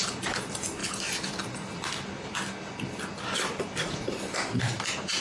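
Eating a fried chicken cutlet: a string of short, sharp, irregular crunches and clicks as it is bitten and chewed.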